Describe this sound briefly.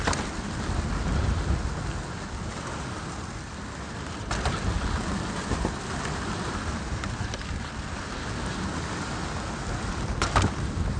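Canyon Strive 29er mountain bike descending a rough rocky trail, heard from a GoPro: steady tyre noise over rock and gravel mixed with wind on the microphone.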